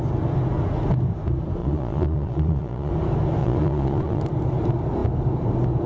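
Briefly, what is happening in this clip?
Steady road and tyre rumble with engine hum heard from inside a car cruising at highway speed.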